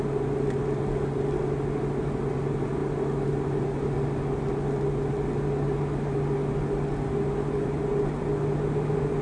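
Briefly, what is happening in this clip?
Car cruising at steady motorway speed, heard from inside the cabin: a steady engine drone over tyre and road noise.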